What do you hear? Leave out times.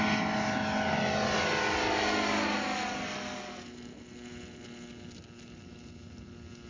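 Propeller aircraft engine: a loud, steady run.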